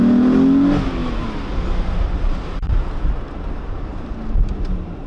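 Golf 4 Cabriolet's swapped-in 2.8-litre VR6 engine under acceleration, its revs climbing for about a second, then falling away to a low rumble with road noise, heard from inside the cabin.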